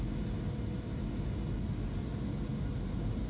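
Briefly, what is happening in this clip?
Jet airliner cabin noise on final approach, heard from a window seat by the wing: a steady rumble of the turbofan engines and airflow.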